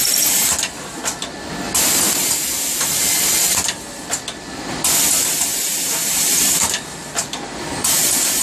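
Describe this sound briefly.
Automatic screw-locking machine at work.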